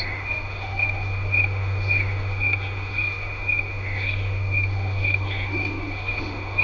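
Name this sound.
cricket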